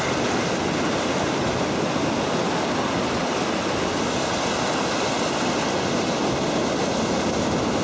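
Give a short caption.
Rough sea surf: waves breaking in a steady, unbroken rush, with wind on the microphone.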